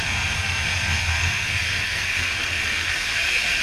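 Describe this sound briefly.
Steady wind noise on a helmet camera's microphone from airflow during a parachute descent under an open canopy, with a low rumble.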